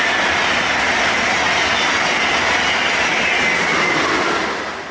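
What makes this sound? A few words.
train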